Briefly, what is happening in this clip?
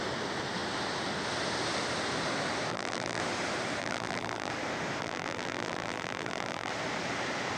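Ocean surf breaking on a sandy beach and rocks, a steady wash of noise.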